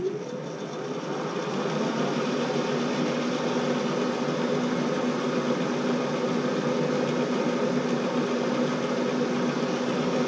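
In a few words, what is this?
milling machine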